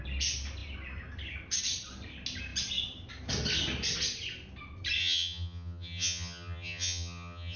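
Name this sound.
budgie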